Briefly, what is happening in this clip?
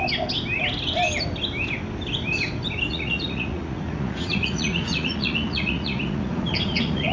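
Northern mockingbird singing: a continuous run of short, high chirping notes, each kind repeated several times in quick series before it switches to another.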